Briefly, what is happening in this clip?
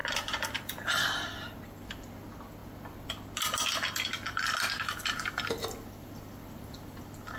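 Drinking carbonated soda from a glass mug: two bursts of quick crackling clicks and gulps.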